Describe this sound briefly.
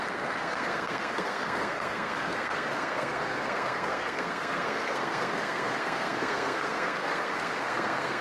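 Audience applauding steadily.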